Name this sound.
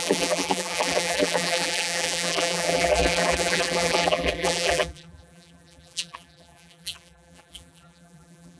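plastic bag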